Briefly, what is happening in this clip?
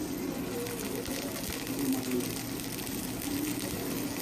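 Two salted mackerel sizzling as they fry in hot oil in a pan.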